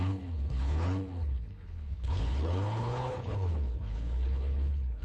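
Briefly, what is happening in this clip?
A modified 4x4 jeep's engine revving in repeated blips as it climbs a sand mound, each blip rising and falling in pitch.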